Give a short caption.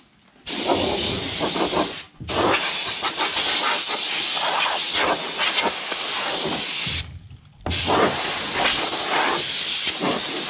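Compressed-air blow gun hissing in long blasts, blowing dry grass and debris off the steel deck of a bush hog rotary cutter.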